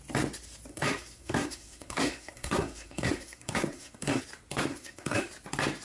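A deck of handwritten index cards being shuffled by hand, the cards slapping and sliding in short papery strokes about twice a second.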